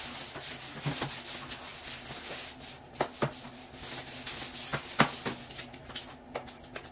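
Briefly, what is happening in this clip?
Spray mop pad rubbing and sliding over a tiled floor, with a few sharp knocks and clicks along the way.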